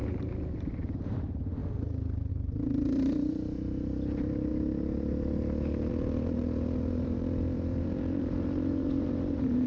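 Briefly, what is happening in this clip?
Yamaha Raptor 700R ATV's single-cylinder four-stroke engine running under way.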